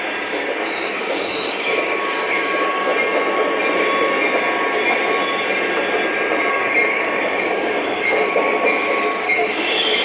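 Lionel O-gauge model freight train hauled by GP35 diesel locomotives, running steadily along the three-rail layout: a continuous rolling rumble with faint thin tones that come and go.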